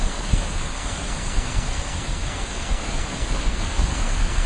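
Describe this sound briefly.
Storm wind blowing hard.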